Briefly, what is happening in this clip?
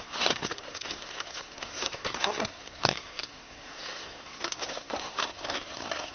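Dry pine bark and dead sticks being handled and fitted against a stick shelter frame: irregular crisp crackling, scraping and rustling of bark and dry leaves.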